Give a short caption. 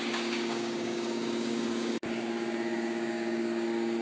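Enerpat T200XL metal baler's hydraulic power unit running with a steady hum, its pitch holding level.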